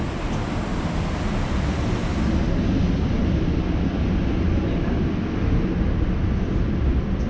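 Steady low roar of aircraft and apron machinery heard inside a glass-walled airport jet bridge, growing a little louder about two and a half seconds in.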